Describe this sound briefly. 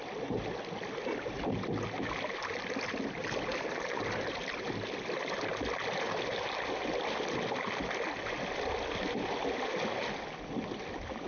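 Canoe paddles dipping and pulling through the water close by in repeated strokes, splashing, with water washing along the hull of a large multi-person canoe.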